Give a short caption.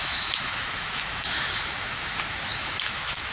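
Irregular sharp clicks and light scraping from a split blackberry bramble stem being worked by hand, its white inner core cleared out for cordage. Faint short bird chirps and a steady outdoor hiss sit behind it.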